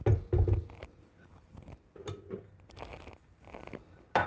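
Kitchen items being handled on a counter: two knocks in the first second, soft rustling and scraping, and a sharp clack near the end. The stand mixer is not running.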